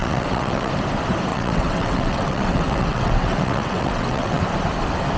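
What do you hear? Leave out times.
Mountain stream water running steadily over rocks and shallows.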